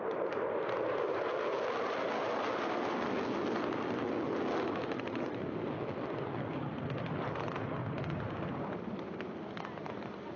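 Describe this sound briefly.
Jet fighters flying past.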